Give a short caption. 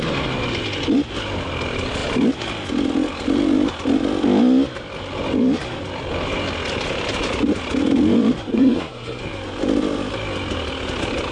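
Dirt bike engine revving up and down over and over as the throttle is opened and chopped, with short drops in pitch between bursts. Scattered knocks and clatter come from the bike running over rough ground.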